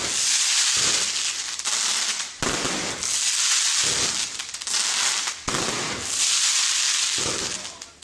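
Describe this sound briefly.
Aerial fireworks display.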